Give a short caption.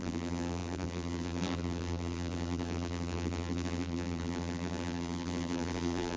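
Fully automatic bedsheet hemming machine running: a steady mechanical hum of its motors, rollers and sewing heads as the fabric feeds through.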